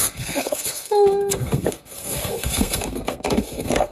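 Cardboard box and packaging being handled while the kit is pulled out: irregular rustling, scraping and small knocks, with one brief squeak a little after a second in.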